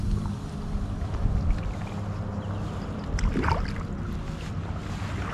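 Water sloshing and splashing as a hooked Atlantic salmon thrashes at the surface beside a landing net, with one sharper splash about three seconds in. A low rumble of wind on the microphone runs underneath.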